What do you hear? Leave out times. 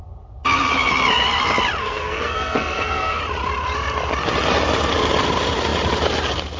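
Electric drive motor of a 1.9-scale RC rock crawler whining, its pitch rising and falling with the throttle as it climbs rock, with scattered clicks and scrabbles of tyres and chassis on stone.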